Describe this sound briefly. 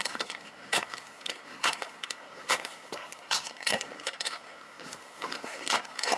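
Small shovel chopping and digging into earth.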